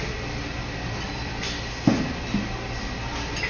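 Bar tools handled on a bar top: a sharp knock about one and a half seconds in and a lighter one just after, as the metal jigger, shaker tin and rum bottle are worked, over a steady low hum.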